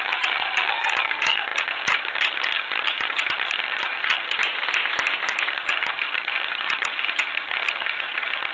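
Audience applauding steadily, a dense patter of many hands clapping, with a voice or two calling out in the first second or so.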